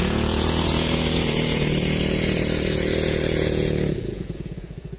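Small Honda engine in a homemade mini speed boat revving up just after starting and running fast and steady. About four seconds in it cuts out abruptly and its beats slow and fade as it winds down.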